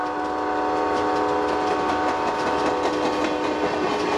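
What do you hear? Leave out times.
Diesel-hauled passenger train passing at speed: the locomotive's engine rumble builds as it approaches.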